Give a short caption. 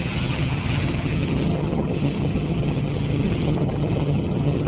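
Heavy wind noise on the microphone, a loud steady rumble and hiss, over the water sounds of a dragon boat being paddled.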